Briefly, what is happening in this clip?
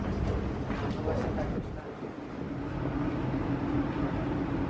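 A metro train standing at the platform with its doors open, its equipment giving a steady hum.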